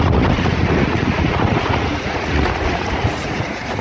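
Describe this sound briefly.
Wind buffeting the microphone and the rushing road noise of a moving vehicle.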